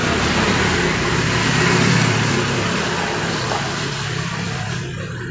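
Dry sand and charcoal ash sifting through a wire-mesh strainer shaken over a plastic tub: a steady dense hiss of falling grains, fading near the end as the strainer empties.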